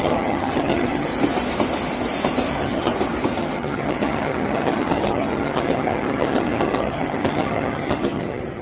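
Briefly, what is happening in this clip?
Two metro trains passing on a curved open-air track.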